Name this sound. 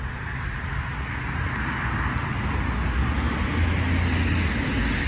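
traffic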